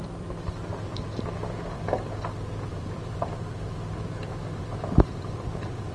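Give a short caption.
Small clicks and taps of hands handling wires and a screw at a porch light's wall box.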